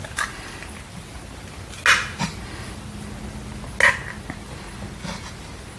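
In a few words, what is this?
egg cracking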